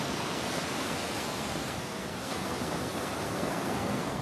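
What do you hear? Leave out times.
Ocean surf.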